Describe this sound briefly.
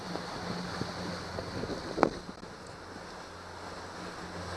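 Small motorboat's engine running under way, with water splashing along the hull and wind on the microphone.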